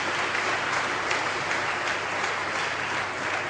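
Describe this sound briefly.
A hall full of students applauding, a dense even clatter of many hands clapping.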